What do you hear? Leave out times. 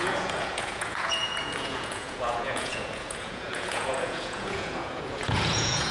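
Table tennis balls clicking off tables and bats around a sports hall, mixed with background voices and short high squeaks.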